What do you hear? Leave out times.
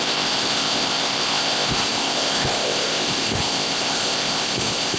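A steady high-pitched hiss that holds at one level without a break, with a few faint low ticks beneath it.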